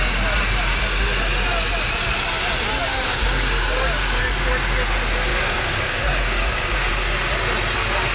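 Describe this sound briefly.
Engine of a ProCharger-supercharged 1967 Pontiac LeMans idling steadily.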